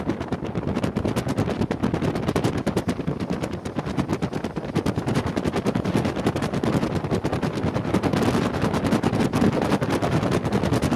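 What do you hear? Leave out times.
Rush of a moving locomotive-hauled passenger train with wind buffeting the microphone at an open coach window, a dense, rapid crackle over the running noise.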